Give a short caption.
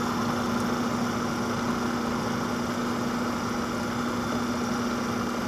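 KitchenAid food processor running steadily, a constant motor hum with the blade spinning, emulsifying oil into garlic toum sauce.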